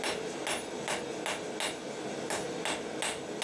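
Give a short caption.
Steady rushing of a gas forge's burner.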